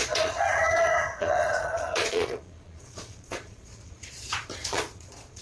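A rooster crowing once, a single call of about two seconds. It is followed by a short sharp knock and, near five seconds in, a couple of fainter clicks.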